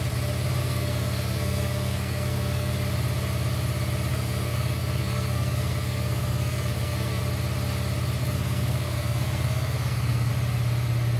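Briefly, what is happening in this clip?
A motorcycle engine idling steadily, a constant low hum with no revving.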